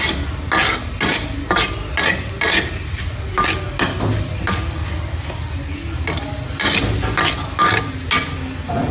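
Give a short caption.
Metal ladle knocking and scraping against a thin aluminium wok as minced garlic is stir-fried.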